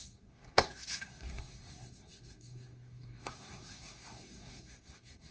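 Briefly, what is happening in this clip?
Hands rubbing and patting over skin close to the microphone.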